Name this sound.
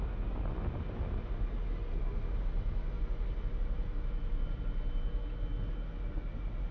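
armored car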